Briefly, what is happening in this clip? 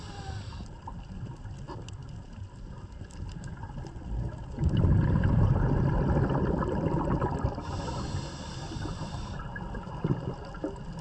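A scuba diver breathing underwater through a regulator.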